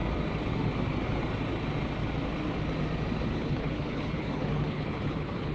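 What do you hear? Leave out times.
Motorized tow sled (motosobaka) engine running under way.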